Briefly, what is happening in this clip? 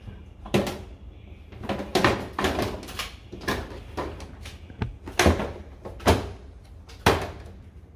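Plastic front cover of a Daikin i-Smile wall-mounted air-conditioner indoor unit being snapped back on and its hinged front panel handled: an irregular run of sharp plastic clicks and knocks.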